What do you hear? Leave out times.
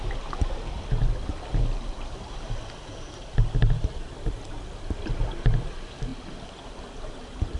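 Underwater sound on a scuba dive: irregular low thumps and rumbling.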